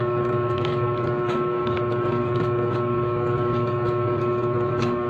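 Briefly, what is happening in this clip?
A steady hum of several unchanging tones, with small crisp crackles of cheese-ring snacks and a foil snack bag being handled over it.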